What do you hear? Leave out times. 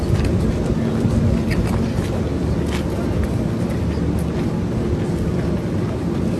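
Jet engines of a U.S. Air Force C-17 Globemaster III, four turbofans, running as the aircraft taxis: a steady low rumble with a hum.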